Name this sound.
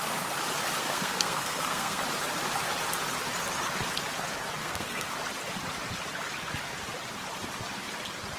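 creek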